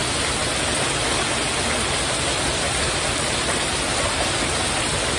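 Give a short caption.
Heavy rain falling steadily on a porch roof overhead, an even, unbroken hiss.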